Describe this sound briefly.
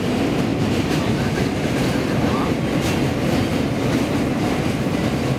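J train subway car running steadily over the Williamsburg Bridge, heard from inside the car: a continuous rumble of wheels on rails with scattered clicks.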